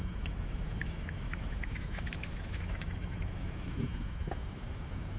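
Steady, high-pitched chorus of night insects trilling without a break, over a low rumble, with a few faint clicks in the middle.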